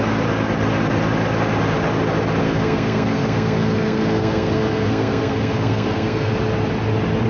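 Automatic car wash heard from inside the car's cabin: water jets spraying over the windshield and body as a steady hiss, with a steady machine hum underneath.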